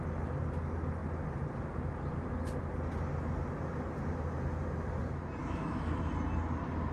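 Steady cabin noise of an Airbus A321 in its climb after take-off: a deep engine drone under the rush of air past the fuselage. A single faint click comes about two and a half seconds in.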